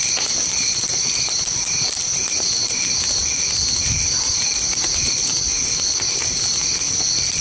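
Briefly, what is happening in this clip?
Wood campfire crackling with frequent sharp pops over a steady, high-pitched chorus of night insects.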